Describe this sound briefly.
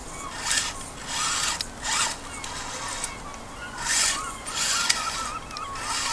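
SCX24-scale micro rock crawler with a prototype Little Guy Racing Parts brushless motor, its motor and drivetrain buzzing in about five short bursts as the throttle is worked on a rock climb.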